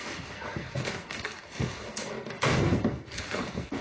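Large cardboard shipping box being opened by hand: flaps rustling and bending, with a loud thump about two and a half seconds in and another right at the end.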